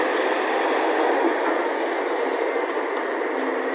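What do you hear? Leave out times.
Volvo crawler excavator's diesel engine running under load while it digs soil and loads a tipper truck, a steady mechanical din. A few sharp knocks cut through it.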